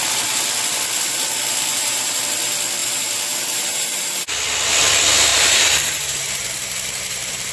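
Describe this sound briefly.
Hammer drill boring through a stone wall.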